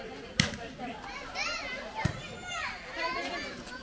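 A volleyball being struck twice during a rally, two sharp slaps about a second and a half apart, the second the louder. Players and young spectators call out and shout around them.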